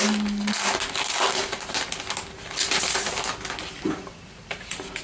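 Thin clear plastic packaging sleeve crinkling and rustling as it is handled and pulled open, in quick loud bursts for about the first three seconds, then a few light clicks and taps.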